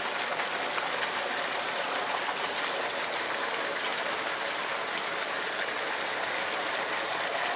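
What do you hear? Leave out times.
Steady rush of running water, an even noise that does not change.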